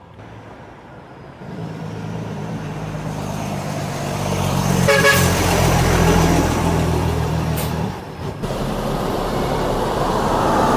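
Heavy truck's diesel engine growing louder as it comes closer, with two quick horn toots about five seconds in. The engine note dips briefly about eight seconds in, then builds again.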